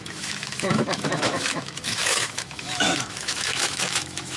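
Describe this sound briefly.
Kitchen clatter: repeated knocks, clinks and rustles of food containers and wrappers being handled, with low, indistinct voices.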